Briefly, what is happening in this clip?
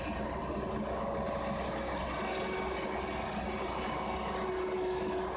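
Engine of a snow-plowing machine pushing a snow box, running steadily under load, with a higher whine that comes and goes.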